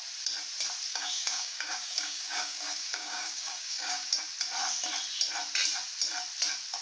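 Sugar-and-water syrup bubbling and sizzling in a nonstick frying pan, cooking down toward caramel, while a metal spoon stirs it with quick repeated scraping strokes across the pan.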